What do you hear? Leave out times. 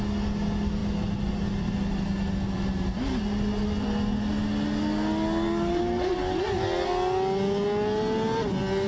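Sportbike engine at full throttle at very high speed, pulling hard through the upper gears: a steady high-revving drone.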